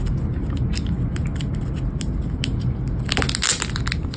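Thin clear plastic sleeve crinkling as fingers work it open around a card: faint light ticks at first, then a burst of crackling about three seconds in.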